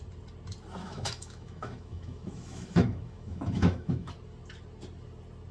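Items being handled and packed into a diaper bag: scattered clicks and rustles, with two louder knocks about two and a half and three and a half seconds in.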